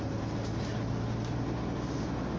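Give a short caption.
Scania N94UD double-decker bus's diesel engine and drivetrain heard from inside the lower deck while riding: a steady drone with some rattling from the body.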